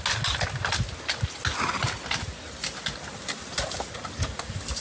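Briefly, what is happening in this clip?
Horse's hooves striking and scrambling over loose rocks while climbing a steep slope: an uneven run of sharp clicks and knocks with duller thuds beneath.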